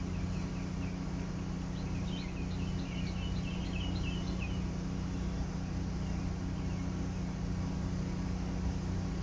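50 kW DC fast charger humming steadily while delivering charge, with a quick run of small-bird chirps during the first half.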